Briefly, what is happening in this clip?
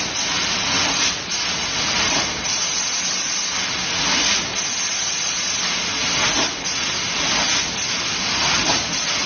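Trumpf laser cutting machine cutting 2 mm aluminium sheet.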